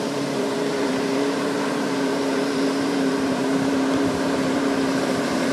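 Yamaha 115 hp oil-injected two-stroke outboard on a Glastron runabout running at speed across open water: a steady engine drone that grows slightly louder as the boat comes closer.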